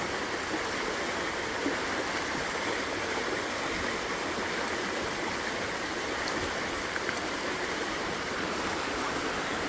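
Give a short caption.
Shallow rocky creek running steadily over stones.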